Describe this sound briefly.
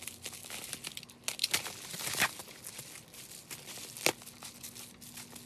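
Bubble wrap crinkling and crackling as hands handle and open bubble-wrapped parcels, with packing tape being cut and torn off. Sharp crackles come irregularly throughout.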